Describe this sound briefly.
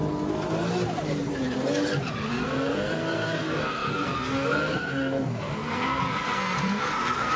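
Car drifting around a track, heard from inside the cabin.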